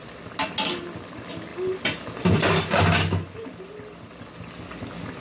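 Spatula scraping and knocking against a ceramic plate and the kadai as fried paneer cubes are slid into bubbling masala gravy: a few sharp clicks about half a second in, then a loud clatter about two and a half seconds in, with the gravy simmering quietly between.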